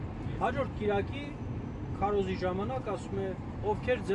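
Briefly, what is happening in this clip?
A person talking over the steady low rumble of a car on the move, heard from inside the cabin.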